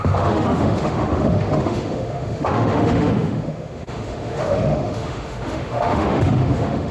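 Bowling alley noise: bowling balls rolling and pins crashing, the rumble rising in three loud surges.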